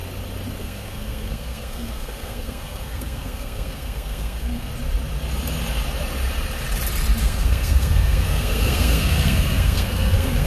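Car engine idling, heard from inside the cabin while stopped in traffic, then the car pulls away and engine and road noise grow steadily louder over the second half.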